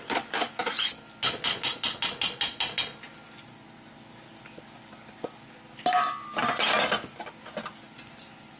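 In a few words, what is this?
mixing bowl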